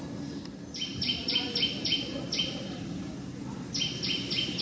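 A bird calling faintly in two runs of quick, evenly repeated high notes, five or six notes to a run: the first about a second in, the second near the end.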